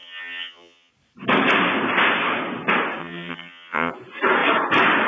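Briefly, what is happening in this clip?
Loud crashes and bangs as an elephant barges among buffalo and the metal stall railings of a shed.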